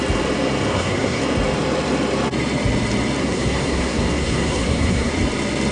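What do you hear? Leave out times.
Coated chicken breasts pan-frying in hot oil in a cast-iron skillet.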